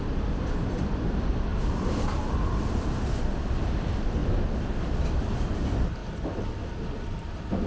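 Running noise of the Saphir Odoriko, an E261 series electric train, heard from inside a passenger car: a steady low rumble of the train on the track that drops noticeably about five and a half seconds in.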